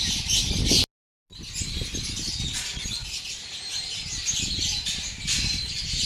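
Many birds chirping and twittering together over a low rumble; the sound cuts out for a moment about a second in.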